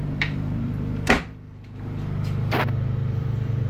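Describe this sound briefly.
A generator engine running steadily with a low hum.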